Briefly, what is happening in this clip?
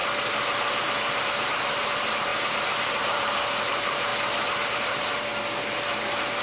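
Lego model steam engine with Walschaerts valve gear, driven by vacuum suction, running steadily: a fast clatter of its plastic parts over the steady hiss and whine of the vacuum.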